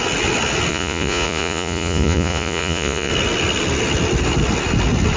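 Steady rushing noise with a low rumble, typical of wind and tyre noise on a camera riding along on a bicycle.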